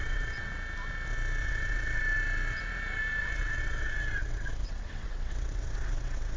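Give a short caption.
Small electric RC helicopter's motor and rotors whining at a steady high pitch.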